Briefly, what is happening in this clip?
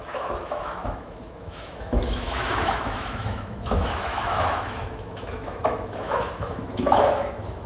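Tap water running and splashing into a plastic bowl in a kitchen sink, in uneven spells, with a few light knocks of the bowl.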